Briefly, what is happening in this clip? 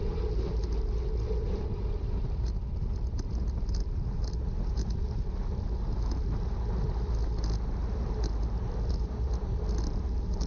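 Heavy wind and road rumble on a bicycle-mounted camera's microphone at racing speed, about 25 mph, steady and unbroken. Scattered sharp ticks are heard through it.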